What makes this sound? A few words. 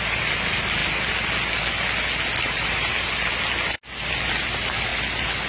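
rain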